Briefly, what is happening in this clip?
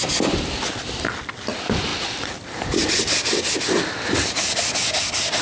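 Cloth rag wiping finish onto a small walnut and maple box: soft, uneven rubbing strokes on the wood, with a few light knocks.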